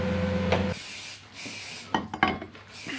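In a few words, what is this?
throttle body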